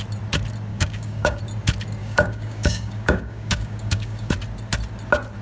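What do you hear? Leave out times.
Mint leaves being pounded in a mortar with a pestle.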